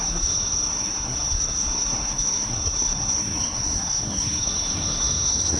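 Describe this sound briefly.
Insects trilling outdoors: one steady, unbroken high-pitched drone over a low background rumble.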